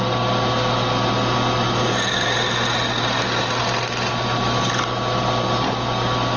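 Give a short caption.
Drill press motor running steadily with a constant hum.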